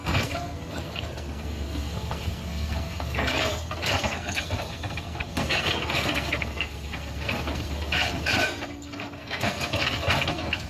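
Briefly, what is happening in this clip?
Crawler excavator's diesel engine running steadily as it works its boom and bucket, with a higher hydraulic whine that comes and goes and frequent short clanks and knocks.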